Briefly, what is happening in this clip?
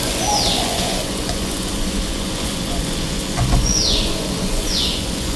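Thin batter sizzling steadily in a nonstick frying pan over a gas burner, with a few light clicks of a silicone spatula on the pan. Short, high, falling chirps like a small bird's come now and then over the sizzle.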